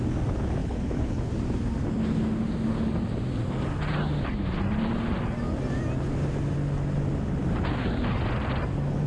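Jet ski engine running at speed, its pitch drifting up and down, under heavy wind noise on the microphone. The water hisses and splashes against the hull, with louder bursts of spray about halfway through and again near the end.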